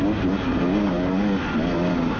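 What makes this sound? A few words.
motorcycle engine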